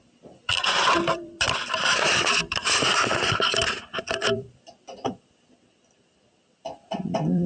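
Loud handling noise from a document camera being moved and positioned over a desk: a long run of rustling and scraping full of clicks and knocks, then scattered taps. A shorter, lower bump of handling comes near the end.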